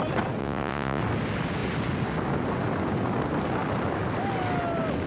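Wind buffeting the microphone on a moving motorcycle, a loud steady rush, with the bike running underneath. A short gliding tone is heard near the end.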